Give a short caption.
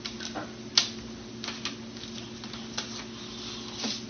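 Knife cutting a rolled-out sheet of cheese-based keto dough into strips on parchment paper over a wooden cutting board: light irregular clicks and taps of the blade against the board, a dozen or so.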